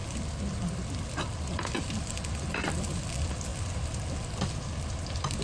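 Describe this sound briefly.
Breaded chicken pieces sizzling steadily as they shallow-fry in oil in a frying pan, with scattered clicks and knocks of metal tongs against the pan as the pieces are moved and turned.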